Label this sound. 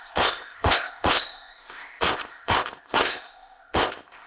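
pistol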